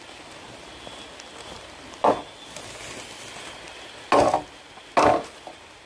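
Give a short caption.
Wood being chopped.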